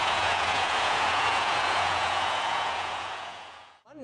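Audience applause, a steady wash of clapping that fades out over the last second or so.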